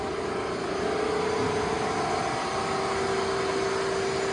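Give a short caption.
Hydraulic power unit of a CNC hydraulic shear running.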